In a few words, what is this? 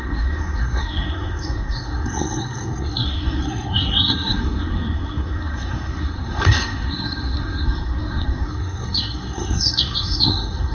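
golf shot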